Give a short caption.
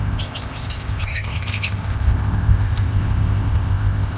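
Young chickens dust-bathing in dry leaves and dirt: scattered rustling and scratching.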